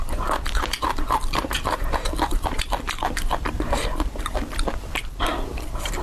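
Close-miked chewing of a spicy mixed dish: a dense, irregular run of wet crunching and smacking mouth sounds, several a second.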